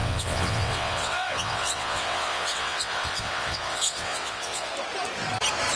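Arena sound of a live NBA game: steady crowd noise with a basketball dribbling on the hardwood court and sneakers squeaking, one squeak standing out about a second in. A low steady hum underneath cuts out about a second in.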